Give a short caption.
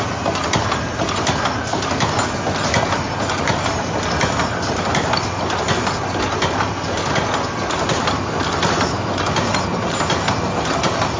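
Automatic paper-lid forming and die-cutting machine running, a steady mechanical clatter of rapid, repeated clicks as the press cycles and lids feed through.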